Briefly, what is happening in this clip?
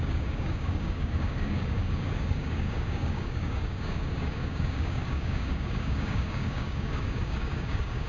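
Freight train's boxcars and refrigerator cars rolling past: a steady rumble of steel wheels on the rails.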